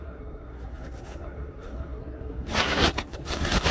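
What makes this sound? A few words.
handling noise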